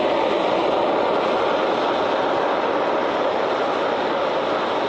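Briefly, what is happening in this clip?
Shay geared steam locomotive blowing down its boiler: a loud, steady hiss of steam and water jetting from the blowdown valve.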